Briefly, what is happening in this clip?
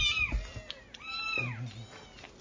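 Newborn kittens mewing over and over in short, high, thin cries.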